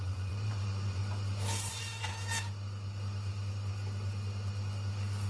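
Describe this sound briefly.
Meat bandsaw motor running with a steady hum, its blade cutting through lamb bone. The cutting is louder and harsher in short spells.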